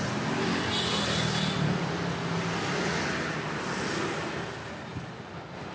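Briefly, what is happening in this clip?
Street traffic of motorbikes and scooters.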